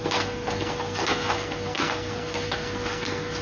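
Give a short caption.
Dry porridge oats poured from a bag into a glass bowl on kitchen scales.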